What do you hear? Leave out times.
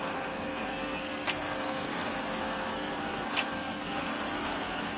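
Rail grinding machine working on the track: steady machine noise with a hum.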